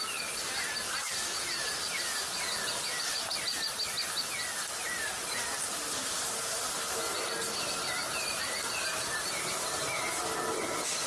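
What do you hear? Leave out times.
Several birds singing over a faint park background hiss: rapid high trills and runs of short falling chirps.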